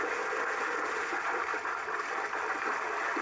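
Water splashing and churning around a person plunging and moving through it, a steady rushing noise.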